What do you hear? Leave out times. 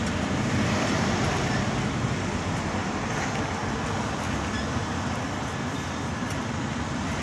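Street traffic: cars driving past, a steady noise of passing vehicles.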